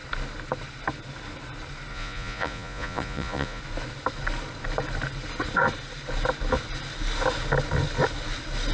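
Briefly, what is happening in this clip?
Starboard Carve windsurf board planing across small chop: water rushing and spraying along the hull with frequent sharp slaps, over a steady low rumble of wind on the microphone.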